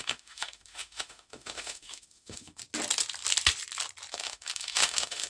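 Pokémon trading card pack wrapper being torn open and crinkled: a run of irregular crackles and rustles, busiest in the second half.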